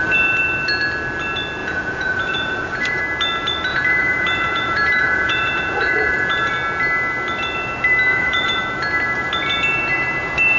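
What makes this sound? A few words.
wind chime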